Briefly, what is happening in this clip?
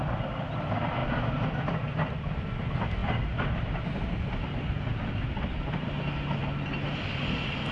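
Manx Electric Railway 1894 vestibuled saloon tram sounding its horn on the approach to a level crossing.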